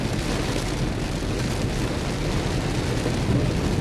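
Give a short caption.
Heavy rain pattering on a moving car's roof and windshield, heard from inside the car, with tyre hiss on the wet road and a low engine hum.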